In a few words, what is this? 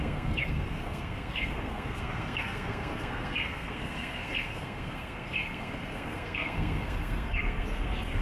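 chirp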